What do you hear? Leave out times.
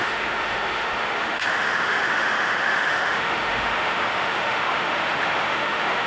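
Steady rush of a flowing forest stream, with three sharp clicks spread across it.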